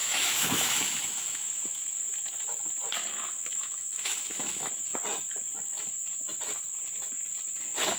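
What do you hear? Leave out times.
Steady high-pitched insect drone, with scattered short knocks and rustles over it.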